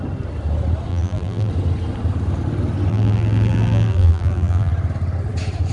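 Street traffic: a steady low engine rumble from passing cars and motorcycles, swelling about three to four seconds in as a vehicle goes by close.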